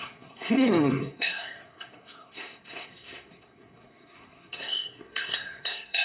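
Metal spoon scraping and clinking against a ceramic plate of rice, with a cluster of ringing clinks near the end. About half a second in, a short hum from the eater falls in pitch.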